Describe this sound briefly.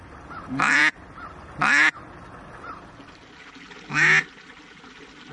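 Duck call blown by a hunter.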